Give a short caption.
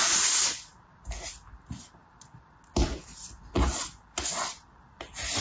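Kinetic sand being cut and worked by hand. First faint crackly ticks as a knife slices it.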